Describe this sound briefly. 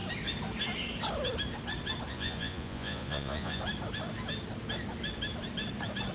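Red squirrel calling.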